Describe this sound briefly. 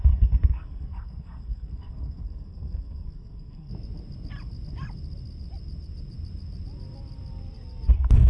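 Aerial firework shells bursting about 800 m away.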